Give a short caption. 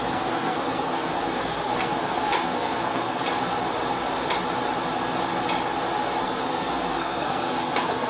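Surgical suction vacuum running with a steady hum, drawing off the plume while the nail matrix is lasered; faint ticks come now and then.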